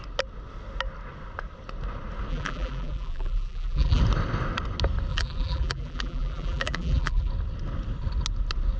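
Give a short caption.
Water splashing and slapping against a stand-up paddleboard as it moves through small sea waves, over a steady low rumble of wind on the microphone, with scattered sharp clicks.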